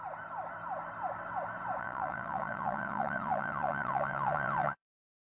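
Siren-like wail, a quick falling sweep repeated about three times a second. It grows louder gradually, then cuts off suddenly about four and a half seconds in.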